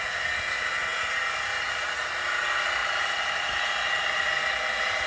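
Milling setup running, its motor driving a geared rotary table: a steady machine whine of several tones at once, growing a little louder about halfway through.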